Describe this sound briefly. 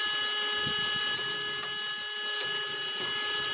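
Electric log splitter's motor and hydraulic pump running with a steady, high drill-like whine.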